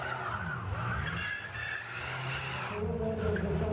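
Rally car sliding around a tyre-stack turn, its tyres squealing under a hard-revving engine. About three seconds in, the engine note comes through more clearly as the car drives out of the turn toward the listener.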